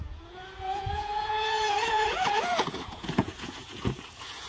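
Electric RC speedboat's TP Power 4070 brushless motor and propeller whining at speed, the pitch rising about a second in, then swinging up and down sharply as the throttle is worked. Two sharp knocks from the hull slapping the water come in the second half.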